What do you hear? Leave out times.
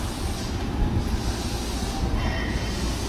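Electric commuter train rumbling at the station.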